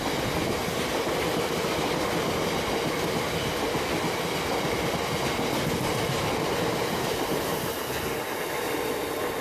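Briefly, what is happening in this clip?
A freight train passing at speed behind a Class 66 diesel locomotive.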